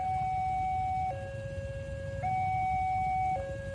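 Railway level-crossing warning alarm sounding a two-tone high-low signal, each tone held about a second and alternating steadily, which warns that the crossing is closed to road traffic. A low rumble, likely from idling motorcycles and traffic, runs underneath.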